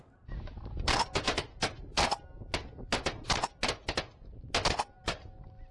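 A volley of shotgun fire from several hunters: close to twenty sharp shots in quick, overlapping succession, bunched from about a second in to five and a half seconds, with one last shot near the end.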